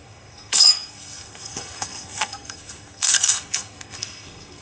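Crosman 760 Pumpmaster pump-up air rifle firing a single pellet shot, a sharp crack with a brief high ring. About two and a half seconds later the bolt is pulled back and the magazine pushed over one click, a quick run of sharp metallic clicks that reloads the next pellet.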